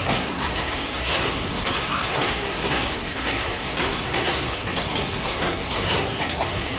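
Railway passenger coaches rolling past over the yard's rail joints and points, their wheels giving irregular sharp clacks and knocks over a low rumble.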